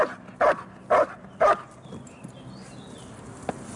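A dog barking in a fast, steady run, four loud barks about half a second apart, which stop about two seconds in; this is a protection-training dog barking at the helper. Near the end come two sharp knocks.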